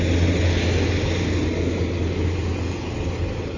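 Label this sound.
engine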